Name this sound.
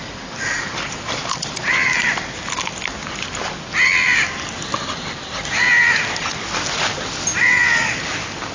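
crow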